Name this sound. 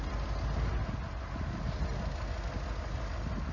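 diesel engine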